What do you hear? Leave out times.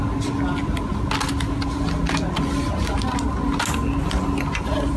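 Plastic clicks and snaps from a laptop's bottom case as its snap-fit clips are pried loose and the cover lifted off by hand: about ten sharp clicks spread out.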